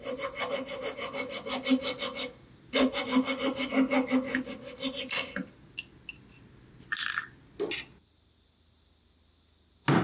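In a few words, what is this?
mallet and chisel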